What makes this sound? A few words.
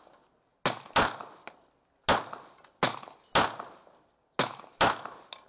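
pistol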